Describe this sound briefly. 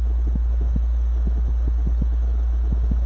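A steady low hum, with soft, irregular light taps and rustles as hands work a wreath's painted centre piece into deco mesh.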